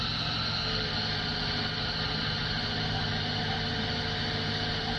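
Heavy diesel engines of hydraulic excavators running steadily at idle, a constant low hum with a steady high whine over it.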